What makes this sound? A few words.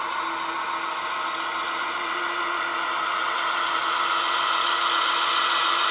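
model locomotive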